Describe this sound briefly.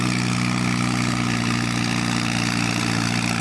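An old farm tractor's engine running steadily under load as it pulls a weight-transfer sled.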